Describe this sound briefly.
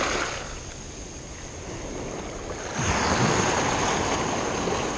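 Low surf washing up a sandy beach.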